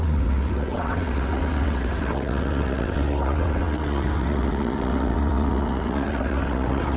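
Small outboard motor running steadily at a constant speed, pushing an inflatable boat.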